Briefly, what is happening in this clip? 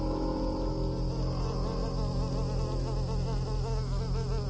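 Insect-like wing buzzing with a constantly wavering pitch, over a steady low electric hum: the designed sound of a small winged light-bulb creature hovering and flying.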